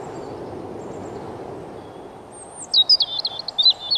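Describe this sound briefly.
Wild birds giving short, chirpy calls in scattered clusters, about five bursts with pauses between them, over a steady low background of outdoor noise that swells and fades.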